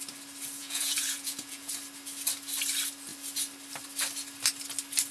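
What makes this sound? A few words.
grout sponge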